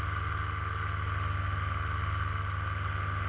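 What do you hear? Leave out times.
Paramotor engine and propeller running steadily in flight, at an even, unchanging pitch.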